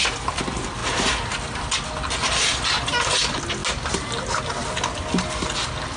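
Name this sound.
puppy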